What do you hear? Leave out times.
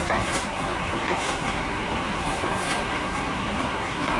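Kitchen knife cutting through small peeled onions and tapping a wooden cutting board.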